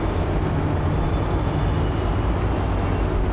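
Steady low background rumble with no speech, and a faint click about two and a half seconds in.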